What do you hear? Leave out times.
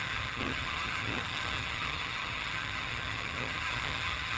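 Dirt bike riding over a rough desert track, heard from a helmet-mounted camera: a steady rush of wind over the microphone with the engine running low underneath, and a few brief knocks.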